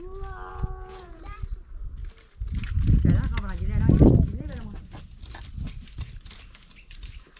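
A drawn-out pitched call about half a second in, then a loud, wavering bleat from a farm animal between about two and a half and four and a half seconds in.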